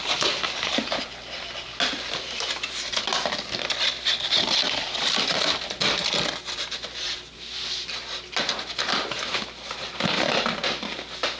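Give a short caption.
A corgi nosing, pushing and tossing a closed cardboard box with biscuits inside, used as a treat puzzle: the box gives irregular knocks, scrapes and rattles throughout.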